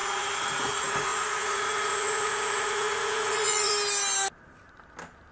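Dremel rotary tool with a cut-off wheel running at speed, a steady high whine, then a louder gritty hiss as the wheel cuts into a metal L bracket. The sound stops abruptly about four seconds in, followed by a faint click.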